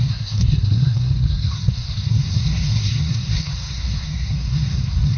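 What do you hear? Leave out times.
Outdoor ambience.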